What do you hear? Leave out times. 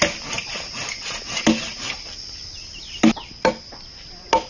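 Hatchet chopping firewood.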